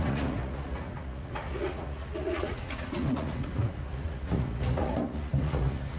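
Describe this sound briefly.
Stainless steel pans knocking and water sloshing in a sink of soapy water as pans are washed, over a steady low hum of kitchen machinery.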